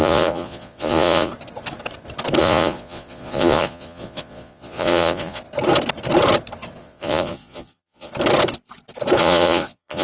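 Domestic sewing machine stitching a seam in short bursts, stopping and starting about a dozen times as the fabric is guided around a curve.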